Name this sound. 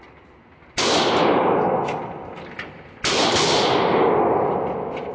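gunshot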